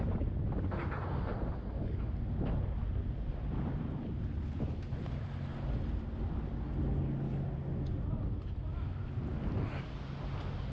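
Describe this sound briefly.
A trawler's engine and deck machinery drone steadily while chain and steel rigging clank and knock as the trawl gear runs out over the stern, with the wake churning and wind buffeting the microphone.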